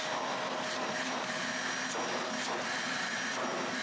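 AEG Nimble bagless upright vacuum cleaner running steadily, a rush of air with a steady whine, drawing through its hose now that the handle is released and the diverter sends suction to the hose. There are a few brief surges in the air noise; the hose suction is there but not great.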